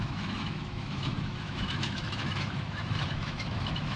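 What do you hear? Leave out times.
New Holland small square baler running behind its tractor: a dense mechanical clatter with many sharp clicks and knocks.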